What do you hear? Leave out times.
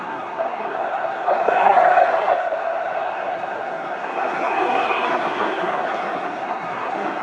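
Football stadium crowd.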